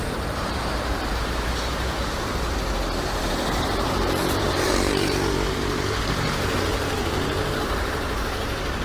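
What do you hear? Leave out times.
Steady road traffic passing close alongside: car, bus and truck engines with tyre noise.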